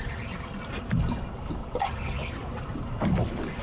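Sea water lapping and slapping against the hull of a small fishing boat, with three louder slaps over a steady low rumble of sea and wind.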